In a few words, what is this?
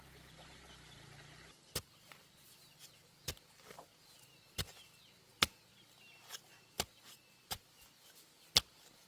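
knife on bamboo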